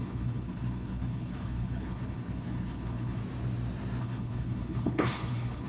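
Steady low machine hum in a steel fabrication shop, with a single sharp metallic clank that rings briefly about four and a half seconds in.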